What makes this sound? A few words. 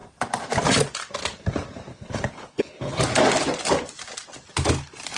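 shrink wrap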